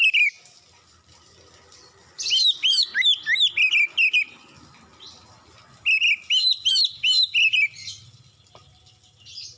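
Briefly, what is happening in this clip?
Oriental magpie-robin singing.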